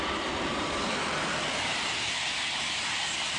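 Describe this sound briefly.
High-speed test train passing at speed on a new high-speed line.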